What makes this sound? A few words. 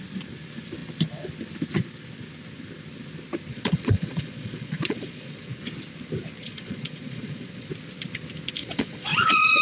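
kitten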